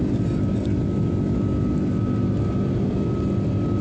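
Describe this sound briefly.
Rolls-Royce Trent 772B-60 turbofans of an Airbus A330-200 heard from inside the cabin during the climb after takeoff: a loud, steady jet drone with humming engine tones.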